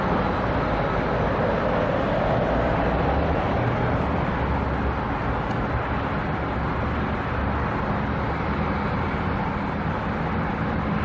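Steady rumble of road traffic passing close by.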